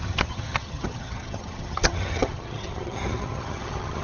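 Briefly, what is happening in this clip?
Street traffic.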